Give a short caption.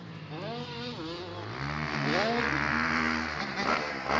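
Motocross dirt bike engines revving up and down again and again as the riders work the throttle over the track's jumps and rollers.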